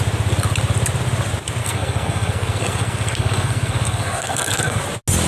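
A small motor drones steadily with a fast, even low pulse. Scattered light clicks and cracks of cooked crab shells being broken and chewed sit on top of it. The sound cuts off abruptly near the end and comes back with a slightly different hum.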